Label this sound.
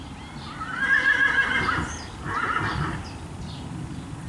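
animal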